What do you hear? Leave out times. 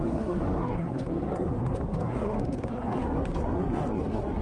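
Steady wind rush buffeting the microphone on a moving mountain bike.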